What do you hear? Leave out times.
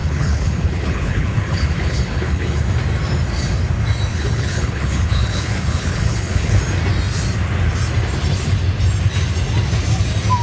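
Double-stack intermodal freight cars rolling steadily past: a continuous low rumble of wheels on rail with intermittent thin, high wheel squeals.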